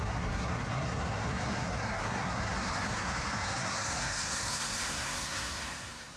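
A steady rushing noise, with no tune or voice in it. Its high hiss brightens about four and a half seconds in, then the whole sound fades out near the end.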